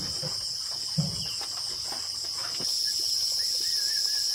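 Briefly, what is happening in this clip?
Night chorus of crickets.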